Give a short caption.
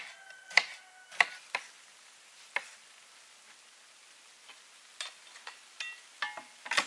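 Kitchenware being handled.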